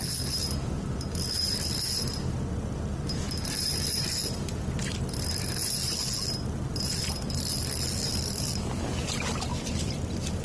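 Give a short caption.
Spinning reel whirring in about five short spurts as it is cranked to bring in a hooked white bass, over a low steady rumble.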